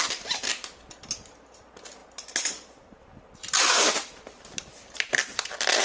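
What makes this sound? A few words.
packing tape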